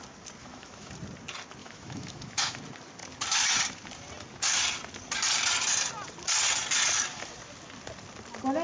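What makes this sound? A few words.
starting gun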